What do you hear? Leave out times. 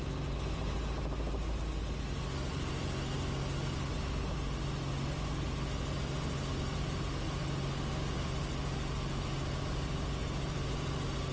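Helicopter in flight: the steady, loud drone of its turbine engine and rotor, a low hum with no change in pitch.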